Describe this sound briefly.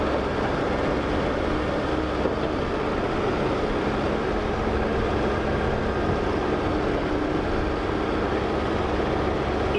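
Doosan DX140LC excavator's diesel engine running steadily under load, with the hydraulics working the boom and tiltrotator bucket as it digs and swings soil.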